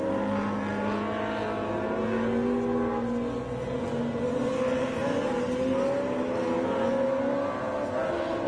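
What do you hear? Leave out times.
Several dwarf cars, small motorcycle-engined race cars, racing on a dirt oval: many engines overlap, each rising and falling in pitch as the drivers get on and off the throttle through the turns.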